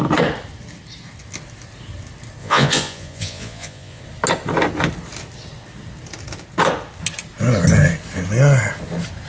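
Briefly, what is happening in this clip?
Metal seat-belt mounting hardware (the belt's steel anchor plate, bolt and washers) clinking and rattling as it is handled, in scattered sharp clicks that come in short clusters.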